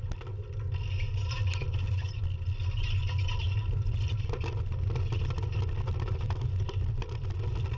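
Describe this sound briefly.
Bicycle riding over city pavement, heard through a handlebar-mounted action camera: a steady low rumble of road vibration and wind, with scrapes and rattles throughout.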